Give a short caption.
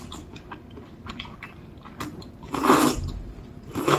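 Close-up sounds of a person eating udon noodles: long slurps as the noodles are sucked in, with chewing between them.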